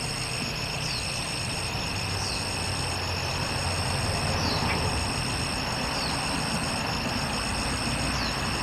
Taomi Ln., Puli Township - Bird calls
Bird calls, Frogs chirping
Zoom H2n MS+XY